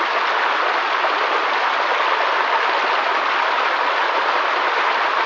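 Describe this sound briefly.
Small woodland stream running over rocks in a low cascade: a steady, even rush of water.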